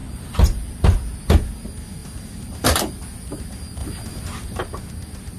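Lincoln Town Car rear door pounded by hand three times in quick succession, then another heavy clunk about two and a half seconds in and a light click near the end. It is a test that the broken window glass, secured shut, stays put.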